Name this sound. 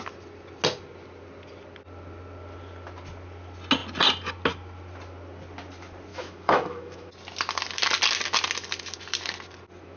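kettle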